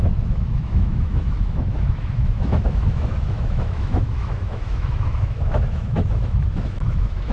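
Wind buffeting the microphone in a constant low rumble, with irregular short splashes and slaps of water as a windsurfer crosses choppy sea with rolling waves.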